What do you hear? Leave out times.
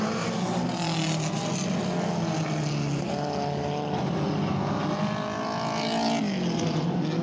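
Several dirt-track race cars running laps together, their engines revving up along the straights and dropping off into the turns, over and over.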